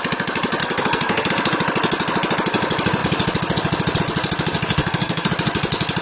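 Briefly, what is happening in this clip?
Small gasoline engine running steadily with a fast, even beat. It drives a small centrifugal water pump head ('đầu bò') that is pumping water out of a ditch.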